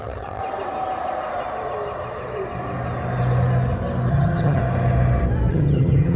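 Tropical forest at dawn, with birds chirping and calling in many short, high notes. A low drone comes in about halfway through and grows louder.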